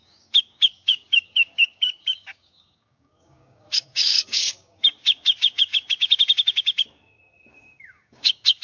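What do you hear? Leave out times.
Grey-cheeked bulbul (cucak jenggot) singing.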